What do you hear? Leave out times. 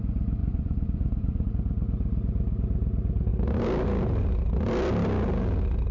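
A Victory 106-cubic-inch fuel-injected, air- and oil-cooled V-twin running steadily at idle through an aftermarket Bassani 2-into-1 exhaust.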